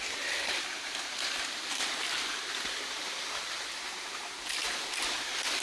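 Steady rush of flowing water from the waterfall, with about four sharp clicks near the end.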